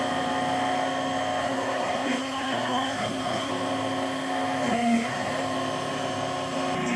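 Goso 339C manual key cutting machine running, its motor and rotary cutter humming steadily as it mills a duplicate key. The sound gets briefly louder about five seconds in.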